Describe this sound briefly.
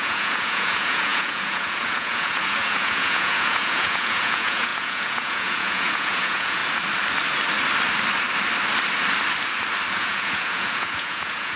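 Sustained applause from a large audience, a dense, even clapping that holds steady throughout.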